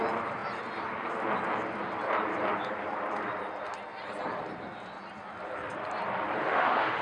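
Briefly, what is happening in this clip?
Sukhoi Su-30MKI fighter jet's twin turbofan engines during a display routine.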